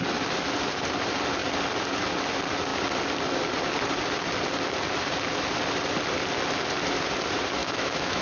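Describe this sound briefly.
Steady rain falling on forest foliage: an even hiss with a few sharp ticks of single drops.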